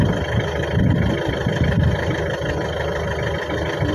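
Wind buffeting the microphone, an uneven low rumble that comes and goes in gusts, over a faint steady hum.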